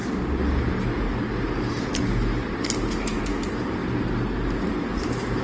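Light clicks of steel surgical instruments, scattered and irregular, over a steady low hum.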